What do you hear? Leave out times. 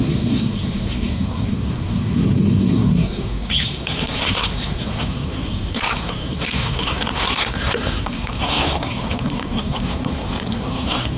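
Plastic cups and foil food trays being handled on a metal tray.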